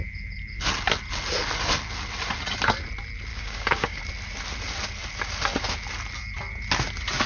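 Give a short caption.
Rural outdoor ambience: a steady high-pitched insect drone.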